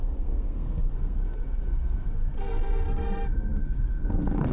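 Car engine and road noise rumbling steadily, heard from inside the car. About two and a half seconds in, the car horn sounds once for about a second, a warning to a cow standing in the road ahead; a rougher, shorter sound follows near the end.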